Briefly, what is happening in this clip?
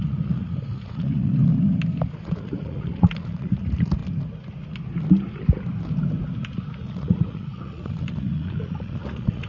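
Underwater sound picked up by a camera held below the surface.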